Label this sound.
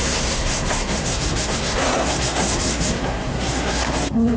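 rubbing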